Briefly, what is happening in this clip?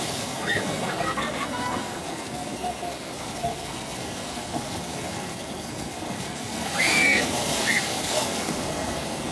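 Ocean surf breaking on rocks and seawater rushing and washing through a rocky tide pool, a steady noise throughout.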